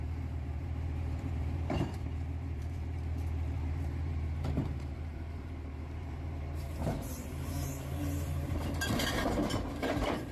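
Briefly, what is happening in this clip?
Peterbilt 348 garbage truck's diesel engine running steadily at idle, with sharp clanks and knocks of plastic trash carts against the Heil Formula 5000 rear loader's cart tipper and hopper.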